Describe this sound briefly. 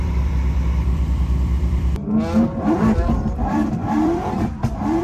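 Supercharged, straight-piped BMW M3 E90's 4.0 V8 revving hard from inside the cabin, its pitch rising and falling again and again as it is driven through the gears.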